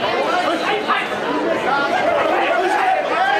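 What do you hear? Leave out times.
Fight crowd of many overlapping voices shouting and chattering.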